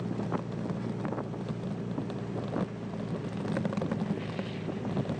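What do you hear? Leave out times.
Cabin sound of a classic sports car driving on a wet, rough road: a steady engine and road drone with wind noise, broken by irregular knocks and thumps.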